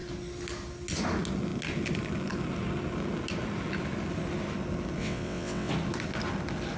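Lighter clicks and small knocks of hands at the burner of a 16-cylinder Stirling engine model as it is lit, then a steady faint hiss with a few scattered ticks while the burner heats the cylinders. The engine is not yet turning.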